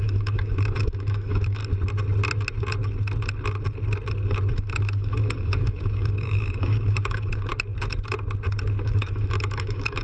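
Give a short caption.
Mountain bike rolling fast over a dirt fire road: a steady rush of wind on the microphone and tyre noise, with frequent small rattles and clicks from the bike and gravel.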